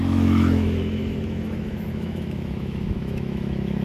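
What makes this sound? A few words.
motorcycle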